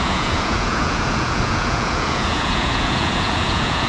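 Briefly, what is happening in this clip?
Steady rushing noise of a kayak travelling on the water, with a faint whine that slowly wavers up and down in pitch.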